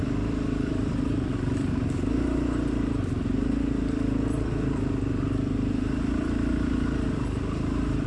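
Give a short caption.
Dirt bike engine running steadily on a trail ride, its note wavering with the throttle.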